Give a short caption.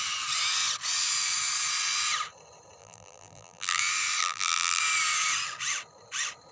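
Small electric motors of a radio-controlled toy excavator whining as the boom, arm and bucket move. The whine comes in long stretches broken by short pauses.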